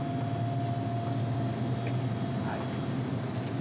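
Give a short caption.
Steady low hum with a thin steady tone above it: the room tone of a small shop with its drinks coolers and air conditioner running.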